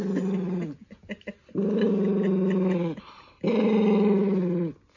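Toy poodle growling: three long, steady growls of about a second each with short breaks between, an angry protest as its paw is handled to put on a sock.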